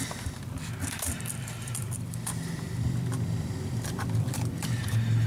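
Scattered sharp plastic clicks and light rattling of an HP Pavilion laptop keyboard being pried loose from the palm-rest and lifted out, the loudest click about half a second in, over a low steady hum.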